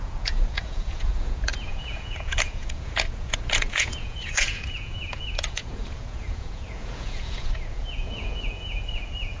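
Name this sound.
pistol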